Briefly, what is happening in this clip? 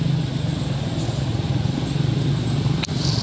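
Steady low mechanical hum.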